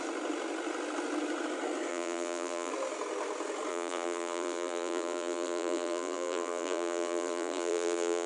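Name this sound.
backhoe loader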